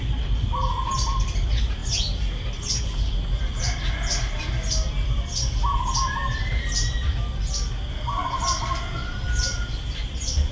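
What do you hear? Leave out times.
Common tailorbird calling.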